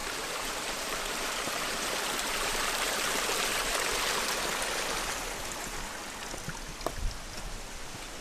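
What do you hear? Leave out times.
Rushing water of a stream, a steady hiss that swells and eases in level, with a few soft low thumps.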